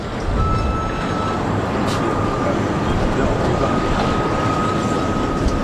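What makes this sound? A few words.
reversing alarm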